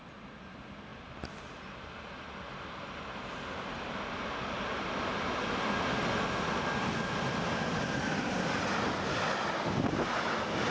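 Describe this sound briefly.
Container freight train approaching and passing at speed close by.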